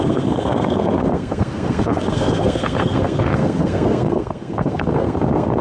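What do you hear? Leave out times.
Wind buffeting the microphone of a phone carried on a moving two-wheeler, over road and traffic noise.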